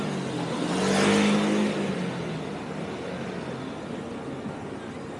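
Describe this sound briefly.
A motor vehicle passes close by on the street.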